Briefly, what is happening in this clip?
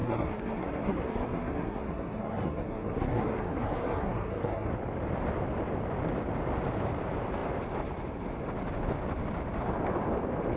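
Strong storm wind buffeting the camera microphone: a loud, steady low rumble, over the wash of small waves breaking on a gravel lakeshore.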